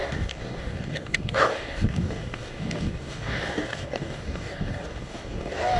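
Mountain bike rolling downhill over a dry-leaf-covered dirt trail: tire noise through the leaves with scattered sharp clicks and knocks as the bike hits bumps.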